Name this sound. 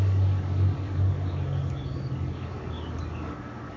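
motor vehicle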